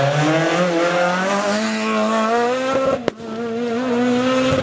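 Renault Clio rally car's engine accelerating hard, its pitch climbing for about three seconds. After an abrupt break it holds steady high revs, then cuts off again near the end.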